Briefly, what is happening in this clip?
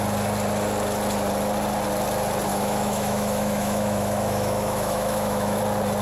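Gasoline walk-behind rotary lawn mower running loud and steady while cutting grass, its single-cylinder engine holding one even speed.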